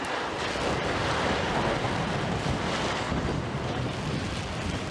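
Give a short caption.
Brick masonry and roof sections of a building crashing down as a Cat 374F demolition excavator pulls them apart with its shear.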